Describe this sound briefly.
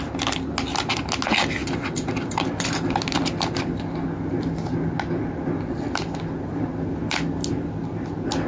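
A foil trading-card booster pack being crinkled in the hands and cut open with scissors: scattered sharp snips and crackles that come in clusters, with quieter handling between them.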